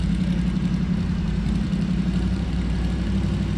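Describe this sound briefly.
V8 engine of a freshly built 1955 Chevrolet 3100 rolling chassis running through its Heartthrob exhaust: a steady low idle, revved up briefly a few times.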